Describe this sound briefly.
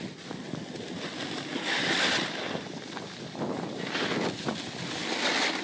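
Wind rushing over the microphone together with the hiss and scrape of skis on packed snow during a downhill run, swelling and fading in surges with the turns.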